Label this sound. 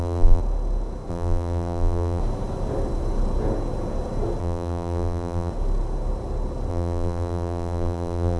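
background noise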